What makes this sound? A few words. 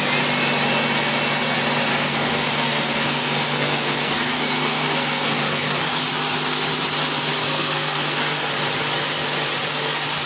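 jigsaw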